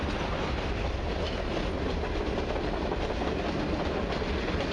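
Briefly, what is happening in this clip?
Freight cars of a long mixed freight train, boxcars, covered hoppers and tank cars, rolling past close by: steady wheel-on-rail noise with a low rumble that keeps up without a break.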